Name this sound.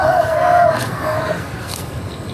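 cow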